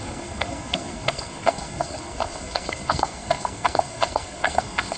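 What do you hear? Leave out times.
A dog chewing and crunching on something in the grass.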